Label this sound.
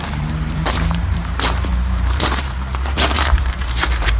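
footsteps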